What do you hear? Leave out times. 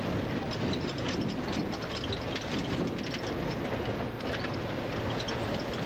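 Inside a moving service bus: steady engine and road drone, with the cabin rattling and clattering over the road throughout.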